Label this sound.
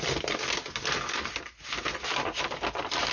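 paper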